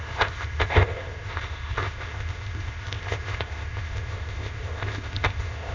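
Steady low mains hum with a few faint, scattered clicks and rustles of small items being handled.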